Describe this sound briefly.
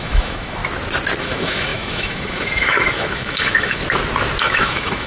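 Dry bamboo leaf litter crackling and rustling in scattered short bursts under a crouching person's feet and hands.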